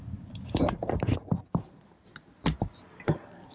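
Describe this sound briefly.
Ratchet clicking in short, irregular runs, with light metal ticks, as a 3/8-drive ratchet on a swivel and extension works a starter's top mounting bolt loose.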